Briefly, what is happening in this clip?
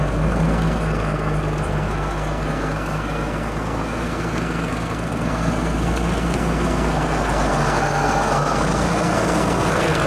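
Fendt Favorit 612 LSA Turbomatik tractor's diesel engine running steadily while pulling a reversible plough through the soil.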